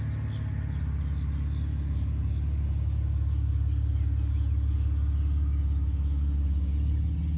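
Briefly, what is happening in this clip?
The 3.4-litre AMG 24-valve straight-six of a 1991 Mercedes-Benz 300TE idling steadily, a low, even rumble.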